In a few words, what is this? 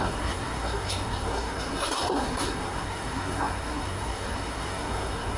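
winch cable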